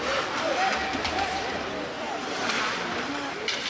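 Ice hockey play at rink level: skate blades scraping and carving on the ice in repeated hissing swells, with a few sharp stick-and-puck clicks near the end, under the voices of players and spectators.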